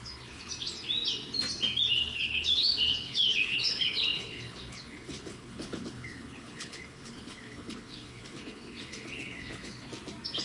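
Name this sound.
great tit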